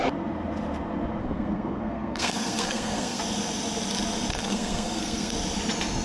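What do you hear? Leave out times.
Angle grinder with a flap disc grinding steel around a welded hole.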